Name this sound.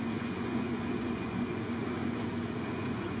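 machine hum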